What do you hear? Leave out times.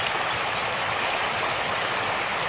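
Steady rush of the Dikhow river in flood, its swollen muddy water running fast past the bank.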